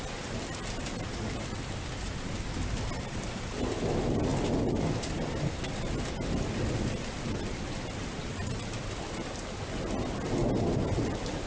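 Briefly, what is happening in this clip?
Steady rain with rolling thunder.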